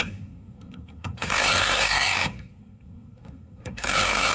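Impact wrench hammering lug nuts onto a wheel, running in bursts of about a second, three times, with short pauses between.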